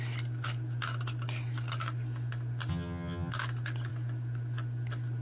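Light, irregular clicks and taps of plastic play food and a toy plate being handled, over a steady low hum.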